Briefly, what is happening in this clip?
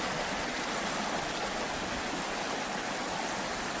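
Shallow rocky stream running over stones, water rippling and splashing through small cascades in a steady rush.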